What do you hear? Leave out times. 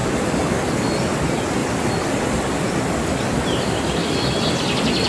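Fast, shallow river rushing steadily over rocks. Over it, small birds sing.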